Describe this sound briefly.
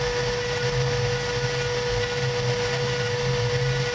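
CNC router spindle running at constant speed while its engraving bit cuts a design into 3 mm cardboard: a steady high whine over a hiss, with no change in pitch.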